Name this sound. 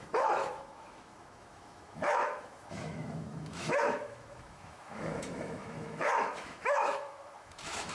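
dog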